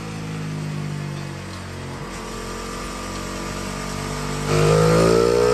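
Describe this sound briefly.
1998 Suzuki FX125's single-cylinder DOHC four-stroke engine on a chassis dyno run. It revs up through the gears.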